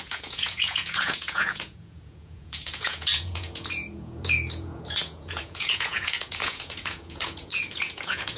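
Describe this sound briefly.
A budgerigar's feet tapping and scratching on paper maps in runs of quick steps, with small metal bells clinking and jingling now and then; the steps come in bursts with short pauses between.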